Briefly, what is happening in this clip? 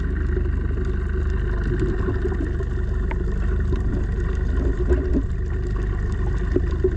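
Steady low underwater rumble, heard through a camera held below the surface.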